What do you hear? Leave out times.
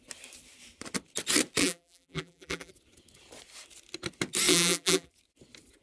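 Irregular plastic scraping, clicking and knocking as the lower edge of a Ford Fusion's front bumper cover and the plastic underbody shield are pushed into place and fastened.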